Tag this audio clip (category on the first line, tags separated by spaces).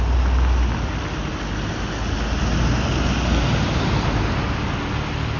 Soundscapes > Urban
bus public transportation